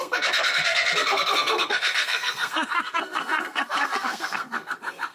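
Laughing kookaburra calling: a rapid run of chuckling notes, about ten a second, that swells loud about half a second in and then gradually fades.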